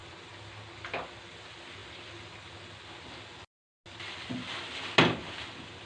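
Sauce simmering in a stainless steel wok, a steady bubbling hiss. There is a single click about a second in. A few seconds later the sound cuts out briefly, then comes a short cluster of knocks and clatter, like kitchen utensils or dishes being handled, the loudest about five seconds in.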